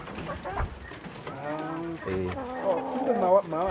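Doves cooing, a run of low, wavering coos that begins about one and a half seconds in.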